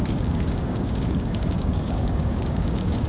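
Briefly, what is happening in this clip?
A steady low rumble of room ambience with scattered faint crackles of burning torches.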